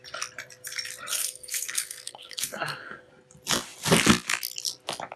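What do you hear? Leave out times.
Cardboard shipping box being cut open: a blade slitting the packing tape, with scraping and crunching of the cardboard. It comes in irregular scrapes.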